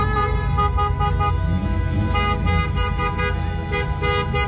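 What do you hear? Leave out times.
Several car horns honking over the rumble of slow-moving cars: one horn held steadily.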